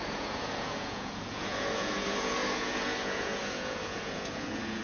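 Motorcycle engine running steadily, a little louder from about one and a half seconds in.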